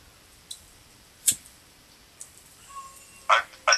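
A quiet room with one sharp click about one and a half seconds in and a couple of fainter ticks; a voice starts near the end.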